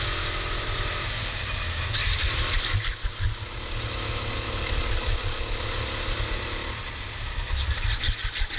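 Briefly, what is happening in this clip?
Cadet kart engine running at speed, its pitch rising and falling repeatedly as it accelerates and eases off, with wind rumbling on the microphone.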